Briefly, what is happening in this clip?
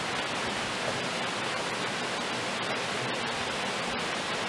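Mountain stream rushing over rocks into a pool, a steady rush of water.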